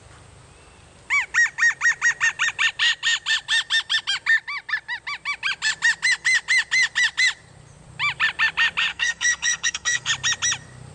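Small reed whistle from a child's toy fan, used as a game call: it is sucked through cupped hands to imitate the keke, a small hornbill. It gives a fast run of short squeaky notes, about five a second, each rising and falling in pitch, in two runs with a brief break about seven and a half seconds in.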